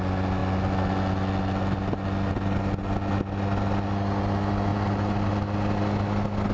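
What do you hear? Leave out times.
Honda Rebel 250's air-cooled parallel-twin engine running steadily at cruising speed, with a constant rush of wind and road noise.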